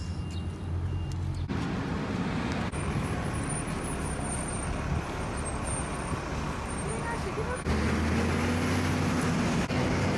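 Steady low rumble of a running vehicle engine or nearby road traffic under outdoor background noise. The sound shifts abruptly several times and is loudest from about eight seconds in.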